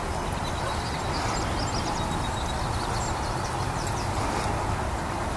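Steady outdoor background noise with a low rumble, and faint, short high-pitched chirps in the middle stretch.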